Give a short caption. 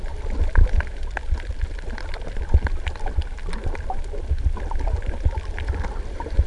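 Underwater sound heard through a GoPro Hero 3 Black's sealed housing: a muffled low rumble of water moving around the case, swelling now and then with the snorkeler's movements, with scattered faint clicks throughout.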